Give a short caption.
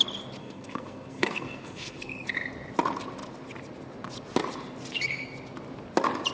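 Tennis rally on a hard court.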